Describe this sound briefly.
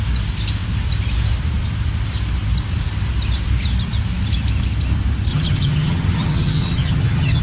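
Outdoor ambience: a steady low rumble, with a small bird chirping over it in runs of short, thin, high notes again and again.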